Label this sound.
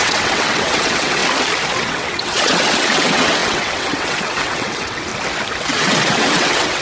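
water waves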